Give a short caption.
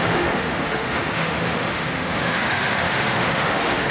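Demolition excavators working through scrap iron and debris.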